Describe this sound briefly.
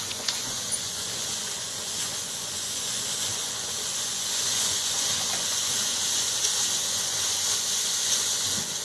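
Water from an uncapped artesian well, flowing freely under about 6 psi, gushing from the open casing and splashing, heard as a steady hiss and rush.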